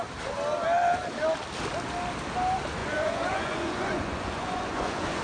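Small surf washing onto a sand beach, with wind on the microphone, under several men's voices calling out in short repeated shouts while they work the boat.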